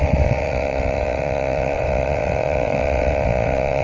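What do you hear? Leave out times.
A steady droning hum over an uneven low rumble, with no distinct events.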